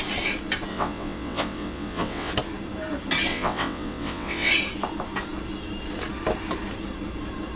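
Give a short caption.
Flat steel spatula scraping and clinking against a black iron tawa as fried slices are lifted off, in scattered short strokes with a few brief scrapes.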